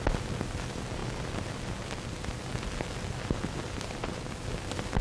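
Steady hiss of an old film soundtrack, broken by sharp clicks: one just after the start, a fainter one midway and a loud one near the end.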